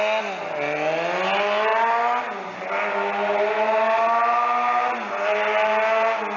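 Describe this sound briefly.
Minibike engine running hard as the bike circles, its pitch rising and falling with the throttle.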